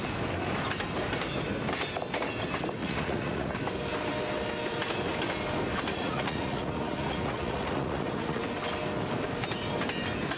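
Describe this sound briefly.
Freight train's tank cars and steel-coil cars rolling past close by, with a steady rumble and the wheels clicking over the rail joints.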